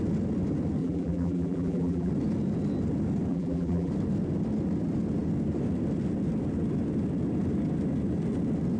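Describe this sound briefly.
Airliner jet engines running with the rumble of the wheels on the runway, heard from inside the cabin during the takeoff roll. The noise is a loud, steady, deep rumble.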